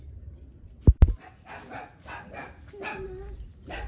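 Two sharp clicks about half a second in, then a dog barking repeatedly in short, quick barks.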